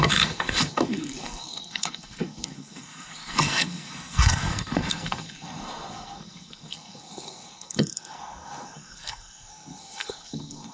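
Scattered knocks and bumps of gear and handling on a plastic fishing kayak, loudest near the start and again around four to five seconds in, with quiet water between them.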